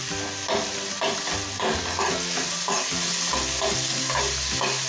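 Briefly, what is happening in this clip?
Sliced onions frying in hot butter and coconut oil, sizzling steadily while a metal ladle stirs them, knocking and scraping against the pan again and again. The onions are being fried until golden brown.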